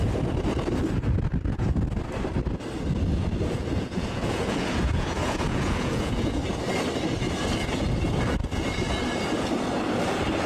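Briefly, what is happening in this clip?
Intermodal freight train cars rolling past on the rails: a steady rumble of steel wheels on track with repeated clicks and clatter of wheels and car connections.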